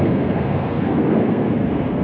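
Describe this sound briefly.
A formation of BAE Hawk T1 jets passing overhead.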